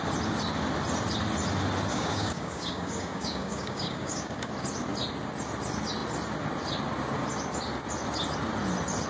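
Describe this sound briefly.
Small birds chirping repeatedly over a steady low rumble of background noise.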